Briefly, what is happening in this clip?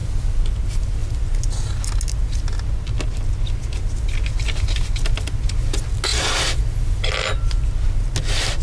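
Small metal clicks and clinks of a hand screwdriver and small screws as screws are driven into a plastic display frame, scattered all through.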